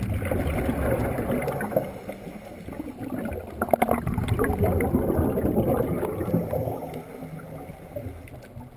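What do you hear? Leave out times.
Scuba regulator breathing underwater: slow breaths, each exhale a loud gurgling rush of bubbles, about six in all with quieter inhales between.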